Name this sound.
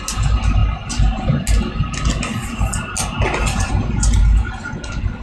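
clicks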